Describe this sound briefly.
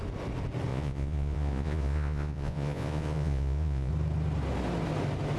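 Jeep Grand Cherokee WJ's engine revving up and down under load as the 4x4 crawls over a steep ledge.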